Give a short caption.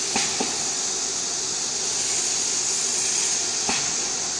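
Laser die-board cutting machine running while it cuts plywood.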